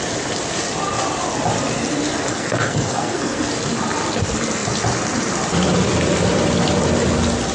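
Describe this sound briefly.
Marinated mutton pieces shallow-frying in oil in a granite-coated pot: a steady sizzle.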